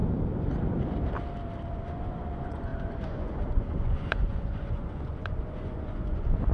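Airflow buffeting the microphone of a camera worn in paraglider flight, a steady low rumble, with a faint thin steady tone through the middle and a few light clicks.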